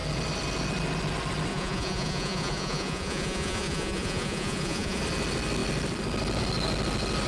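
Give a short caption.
Helicopter engine and rotor noise heard inside the cabin: a loud, steady drone with several constant tones and a high whine that wavers slightly in pitch.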